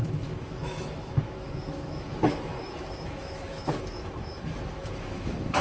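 Train rolling slowly through a wheel change facility: a steady low rumble with single metallic clacks of the wheels on the rails a few times, a faint high chirp repeating about three times a second, and a louder sharp metallic noise near the end.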